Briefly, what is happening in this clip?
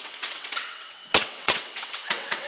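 Airsoft gunfire.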